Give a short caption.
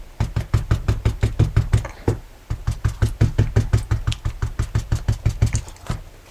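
Wadded paper towel dabbed rapidly on an ink pad and on card stock lying on a desk.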